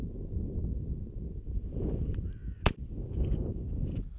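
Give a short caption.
Wind buffeting the microphone in gusts.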